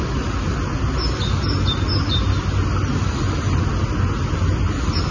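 Outdoor pondside ambience: a steady low rumble with a small bird chirping quick series of short high notes, about a second in and again near the end.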